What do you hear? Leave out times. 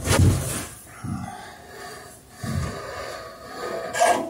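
Dunlap bandsaw's upper wheel and new blade turned and handled by hand while the blade tracking is checked: a few scattered light knocks and rubs.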